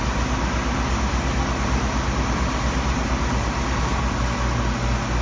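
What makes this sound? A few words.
boat engine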